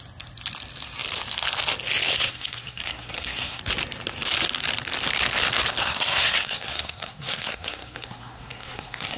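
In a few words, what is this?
rustling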